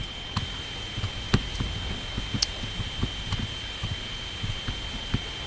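Scattered clicks from a computer mouse, about a dozen short sharp ones with one louder click about two and a half seconds in. Behind them runs a steady high-pitched electrical whine and a low hum.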